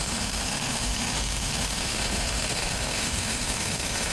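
Simulated MIG welding arc sound from a Soldamatic augmented-reality welding trainer: a steady crackling hiss while the virtual weld runs.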